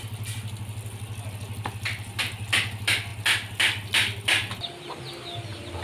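A hen cackling: a run of about eight loud, short clucks over some two and a half seconds. Under it a motor scooter engine idles with a steady low hum, then cuts off about four seconds in.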